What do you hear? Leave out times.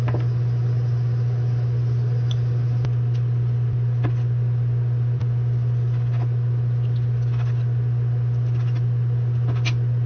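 Food preparation.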